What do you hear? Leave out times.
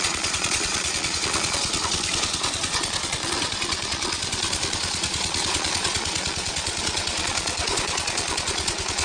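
Engine-driven stone-grinding machine running steadily with a fast, even beat.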